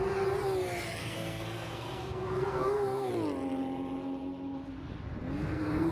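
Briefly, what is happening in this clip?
Race car engines at speed passing along the circuit. The engine note holds steady.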